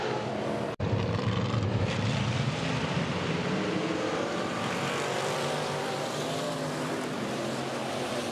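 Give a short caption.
Dirt-track race car engines running laps together, with cars swelling up and fading away as they pass close by several times.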